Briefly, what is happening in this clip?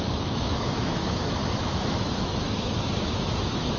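Water pouring over a low dam spillway and churning in the pool below: a loud, steady rushing that does not change.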